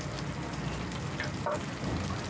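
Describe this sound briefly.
Chicken curry in coconut-milk sauce simmering in a stainless steel pan on a gas burner: a steady low sizzle.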